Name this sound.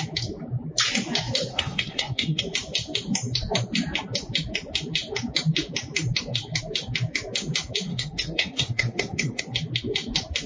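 laser welder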